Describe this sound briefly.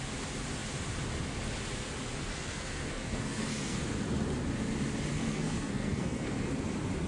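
Steady rushing noise of a car driving along a wet road, with wind on the microphone.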